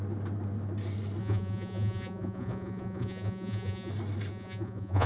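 Electric potter's wheel running with a steady low hum while fingers smooth the surface of a clay pot, making two stretches of soft rubbing hiss. A single sharp click comes near the end.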